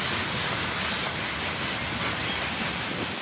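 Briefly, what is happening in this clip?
Freight train's tank cars and gondola wagons rolling past, with wheels clattering over the rail joints.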